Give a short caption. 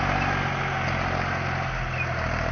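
John Deere 5050D 4WD tractor's three-cylinder diesel engine running steadily under load while pulling a cultivator through dry soil. It is loudest as it passes close.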